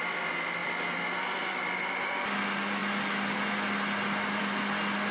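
Countertop jug blender running at full speed, liquidising beetroot, apple, orange and spinach with water into juice: a loud, steady whir whose hum steps up slightly in pitch about two seconds in.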